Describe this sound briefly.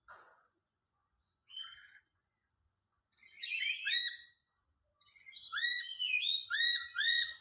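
Lory (nuri) giving short, shrill, rolling whistled calls in bouts, often three or four quick notes in a row.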